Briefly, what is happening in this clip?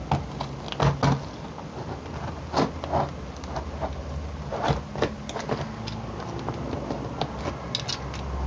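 Snap-off utility knife slitting the packing tape and cardboard of a parcel.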